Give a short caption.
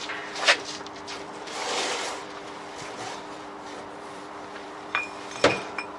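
Cargo tie-down straps being stowed in a trailer's steel side toolbox: scattered clicks, knocks and rustling.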